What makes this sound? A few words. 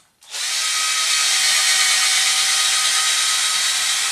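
power drill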